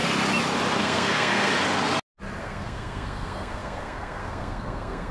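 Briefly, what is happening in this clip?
Road traffic noise.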